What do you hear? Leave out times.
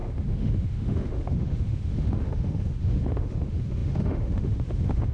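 Riding noise from a moving bicycle: wind buffeting the microphone of the bike-mounted camera as a loud, fluttering low rumble, with tyres rolling on asphalt and small clicks and rattles from the bike.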